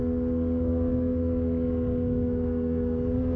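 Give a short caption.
Polaris Indy XLT 600 snowmobile's two-stroke three-cylinder engine running at a steady cruising pitch.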